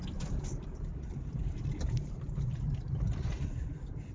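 Car in motion, heard from inside the cabin: a steady low rumble of engine and road noise with scattered light clicks and rattles.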